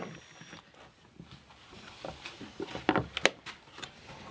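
Light knocks and clicks of a plastic pocket-hole jig (Kreg Jig Jr.) being picked up and set down again on a plywood panel, with a few sharper clicks about three seconds in.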